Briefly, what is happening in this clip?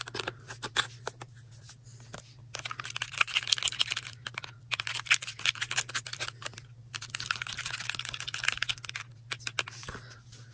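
Shampoo slime being stirred fast with a plastic stir stick in a small plastic tub: rapid clicking and tapping of the stick against the tub, in runs broken by short pauses. The shampoo is being worked until it turns bubbly and thick.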